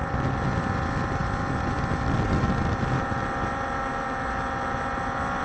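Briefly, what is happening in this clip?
Walkera Scout X4 quadcopter's electric motors and propellers whining steadily, heard through its onboard camera.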